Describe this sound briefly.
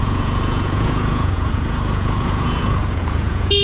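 Motorcycle engine running steadily while riding a rough dirt track.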